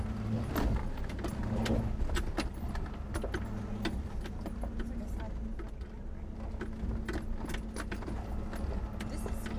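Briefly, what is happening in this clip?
2003 Land Rover Discovery 2's V8 engine running at low revs in the cabin as the truck crawls over rough ground, a steady low drone. Over it come frequent clicks and rattles as the body and loose contents jolt on the rocks.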